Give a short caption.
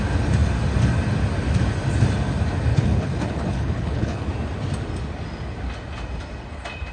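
Train passing through.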